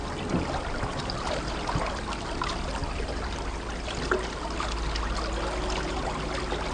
Vilkija, Lithuania, at a ferry